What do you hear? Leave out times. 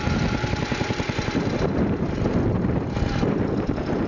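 1947 Clifford Mk1 two-wheeled tractor's air-cooled single-cylinder J.A.P. engine running under load while pulling a plough through soil, a rapid steady chugging.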